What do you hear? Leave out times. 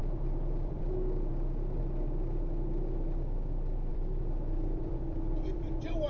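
Steady, even drone of a truck cab at highway speed: engine and road noise, with a steady hum underneath.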